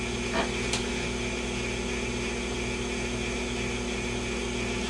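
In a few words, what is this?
television hum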